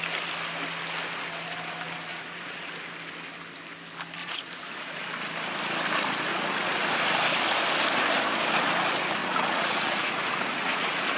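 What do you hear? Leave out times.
Cruise ship moving slowly through harbour water: a steady rushing of water with a faint low machinery hum underneath.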